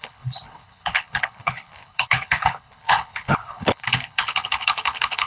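Typing on a computer keyboard: scattered single keystrokes, then a quick run of keystrokes from about three and a half seconds in.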